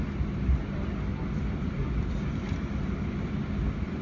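Cabin noise of an Airbus A319 rolling out along the runway after landing: a steady low rumble of the idling engines and the wheels on the runway, with a faint hum and a small bump about a second in.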